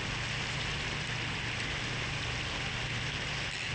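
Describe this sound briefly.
Large park fountain's water jet falling into its basin, a steady rushing.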